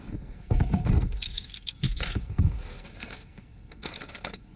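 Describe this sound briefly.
A person getting into a car's driver's seat: scattered knocks, thumps and rustling from the seat and door.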